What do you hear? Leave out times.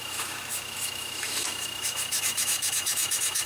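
Sandpaper rubbed by hand along the soft sheepskin edge of a leather handle, sanding in a bevel: a few slow scratchy strokes.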